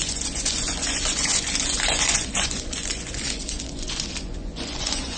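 Small plastic bags of diamond painting drills crinkling as they are handled and laid down on a table, in irregular soft rustles.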